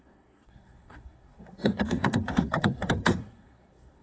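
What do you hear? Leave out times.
A car's power accessory motor responding to a remote key fob.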